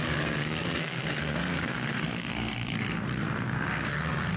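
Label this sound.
ATV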